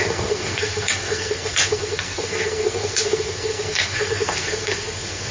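Light clicks and taps from the plastic body of a camcorder being handled and turned over, a handful spread over several seconds, with a faint steady hum beneath.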